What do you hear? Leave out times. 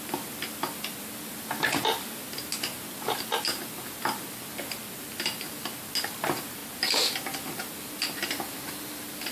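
Needle-nose pliers working inside the metal gear housing of a Sunbeam Mixmaster Model 12: scattered light metallic clicks and taps at an irregular pace over a faint steady hum.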